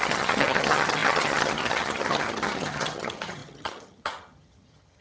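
A congregation applauding: dense clapping that thins out and dies away about four seconds in, with one last single clap just after.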